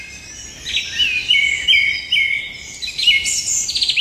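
Small songbirds chirping: a series of short, repeated whistled notes, then a quick rapid trill near the end.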